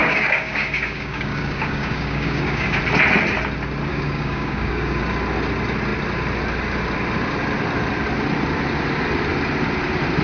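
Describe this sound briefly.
Hitachi Zaxis 210 crawler excavator's diesel engine and hydraulics running steadily as it digs and swings to load a dump truck.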